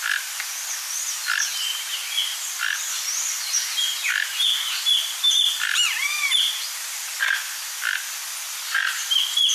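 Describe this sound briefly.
Many short chirps and calls of wild birds, separate notes and quick clusters.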